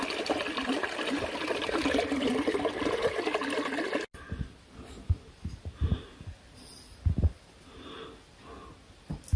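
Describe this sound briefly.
Water swishing and sloshing in a plastic gold pan as it is swirled to wash black sand.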